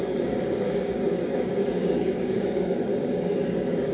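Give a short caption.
Forge running loud and steady, a constant rushing noise with no change, while a steel knife blade heats toward hardening temperature ahead of its quench.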